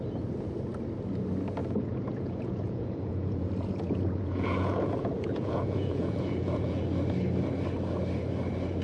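Water washing against the hull of a pedal kayak under way, with wind on the microphone and a faint steady low hum. About four and a half seconds in come a few clicks and rattles as a fishing rod and reel are picked up and handled.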